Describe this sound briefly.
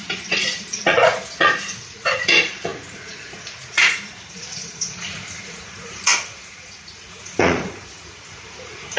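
Marinated prawns frying in hot oil in a kadai.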